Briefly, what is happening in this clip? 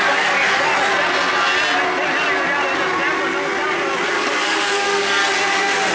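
A field of dirt-track modified lite race cars running together at racing speed, several engines overlapping, their pitches rising and falling as the cars go through the turns.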